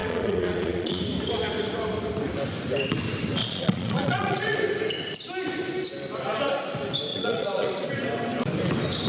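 A basketball bouncing on a hardwood gym floor during live play, with players' voices and short high-pitched squeaks echoing in a large gym.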